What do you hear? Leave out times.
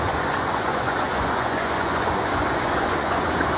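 Steady rushing of a flowing brook, an even noise throughout, with a faint low hum underneath.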